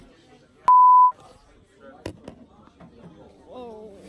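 A loud censor bleep: one steady, pure high beep lasting under half a second, about a second in, that blanks out the audio beneath it. Faint voices and a single sharp click follow.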